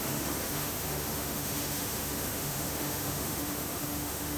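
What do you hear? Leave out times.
Automatic tunnel car wash running: a steady hiss of water jets and spinning cloth brushes over the hum of motors and pumps.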